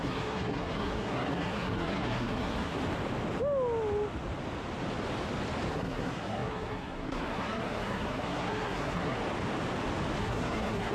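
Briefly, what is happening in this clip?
Whitewater rapids rushing steadily around the canoe, with wind noise on the microphone.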